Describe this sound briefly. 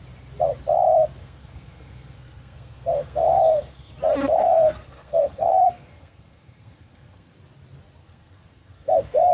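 Spotted doves cooing.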